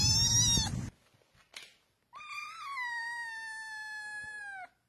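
A black kitten gives a short meow over a low rumble. After a brief gap, a cream-coloured cat gives one long, drawn-out meow that droops in pitch at the end.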